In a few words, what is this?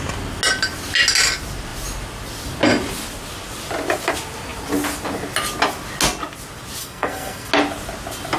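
pouring liquid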